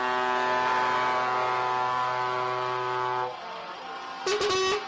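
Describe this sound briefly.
Truck air horns sounding as trucks drive past.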